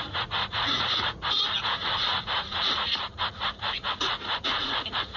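Cosmos CT spirit box app playing a rapid, choppy stream of static and clipped sound fragments, chopped up several times a second.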